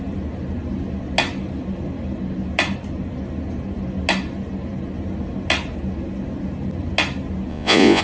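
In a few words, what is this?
metronome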